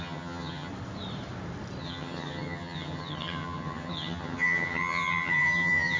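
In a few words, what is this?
rooster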